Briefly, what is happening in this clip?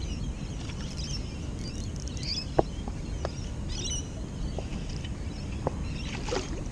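A small hooked fish splashing at the water's surface in several short bursts as it is played in on light spin tackle, over water lapping against the rocks. Occasional short knocks come through.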